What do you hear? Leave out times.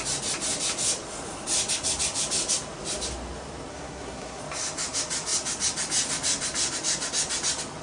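A folded cotton pad rubbed rapidly back and forth over paper, working pastel powder into the surface through a stencil. It comes in several runs of quick scratchy strokes, broken by a few short pauses.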